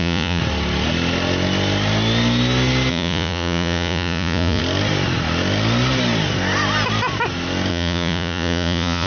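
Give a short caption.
Motorcycle engine idling steadily.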